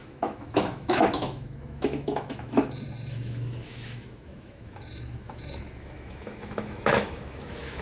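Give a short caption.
Hanabishi induction cooker's control panel beeping as its buttons are pressed.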